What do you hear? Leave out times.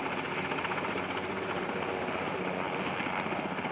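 Sikorsky UH-34D Seahorse helicopter hovering and setting down, its Wright R-1820 nine-cylinder radial piston engine and main rotor running steadily throughout.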